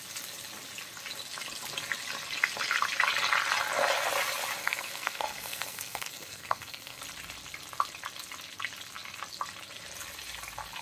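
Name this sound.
frying oil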